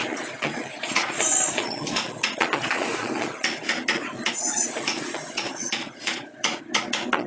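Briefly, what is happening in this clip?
Wooden mallet striking a wood-carving chisel as it cuts into a wooden door panel, a quick irregular run of sharp taps.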